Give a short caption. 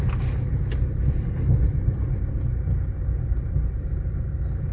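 Low, steady rumble inside a car's cabin as it drives along a rutted, muddy dirt road, with a few knocks from the bumpy surface.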